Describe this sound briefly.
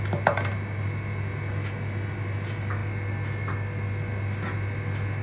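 Small scattered clicks and taps of steel tweezers on the parts of an opened Apple Watch.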